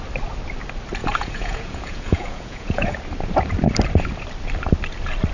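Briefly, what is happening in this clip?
Muffled underwater sound through a submerged camera.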